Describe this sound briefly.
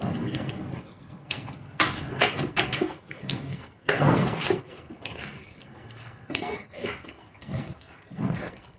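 Eating sounds of two people eating rice and curry with their hands: chewing and mouth smacks, with fingers mixing food on metal plates. They come as many short, irregular clicks and squelches.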